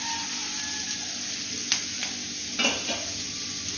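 Chopped radish and onion sizzling as they fry in oil in a metal kadhai, stirred with a metal spatula that scrapes and clicks against the pan a few times about two to three seconds in.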